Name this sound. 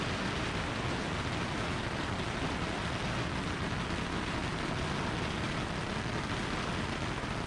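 firecrackers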